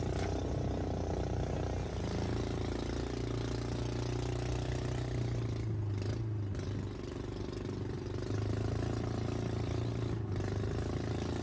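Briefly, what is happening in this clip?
The 15 hp four-stroke engine of a Mud-Skipper Feather Lite surface drive mud motor running under way, pushing a jon boat.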